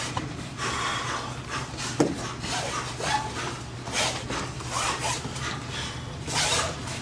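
Short rasping swishes and rubs at irregular intervals, about five or six, from a karateka performing a form barefoot on foam mats.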